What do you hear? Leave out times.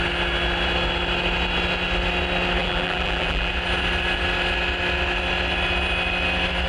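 Newag 6Dg diesel shunting locomotive running steadily under way, a steady engine drone.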